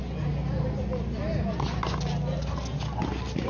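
Indistinct voices of people talking in the background over a steady low outdoor rumble, with a few sharp smacks, the loudest about one and a half seconds in and two more near the end.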